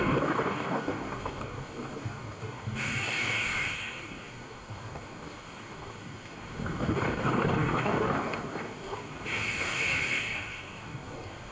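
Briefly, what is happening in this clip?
Scuba diver breathing through a regulator.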